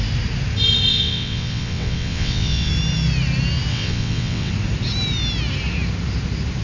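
A kitten meowing three times in a high, thin voice: a short call about half a second in, a longer wavering one, then one that falls in pitch. A steady low background rumble runs underneath.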